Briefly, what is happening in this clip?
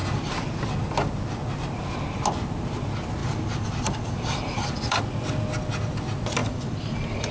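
Scattered light clicks, taps and rubbing as hands handle the wiring and plastic connectors inside an open desktop computer case, with a few sharper clicks.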